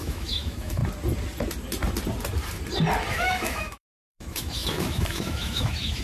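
Background bird calls with chicken-like clucking, over scattered small clicks and knocks. There is a short louder sound about three seconds in, and the sound drops out briefly just after four seconds.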